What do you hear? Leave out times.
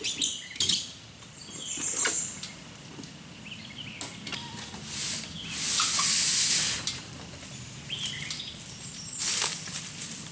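Canoe hull scraping and sliding along a trailer as it is pushed and worked off by hand, with scattered knocks and clunks against the trailer frame.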